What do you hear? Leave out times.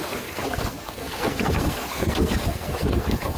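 Wind gusting over the microphone and water washing along the hull of a small open sailboat, a Drascombe Lugger, sailing through choppy water.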